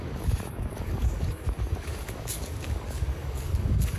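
Footsteps on a concrete sidewalk while walking, heard as irregular low thumps, with handling noise from a handheld camera carried along.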